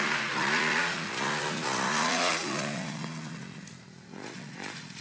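Dirt bike engine revving up and down in short throttle blips, then dying away over the last couple of seconds.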